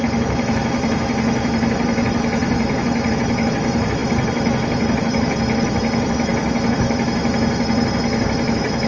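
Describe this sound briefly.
Front-loading washing machine drum spinning steadily at about 650 rpm, the motor whining at a constant pitch. It is held at that speed by a suds lock, with too much foam in the drum.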